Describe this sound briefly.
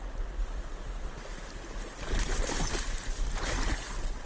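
Fast river current rushing steadily.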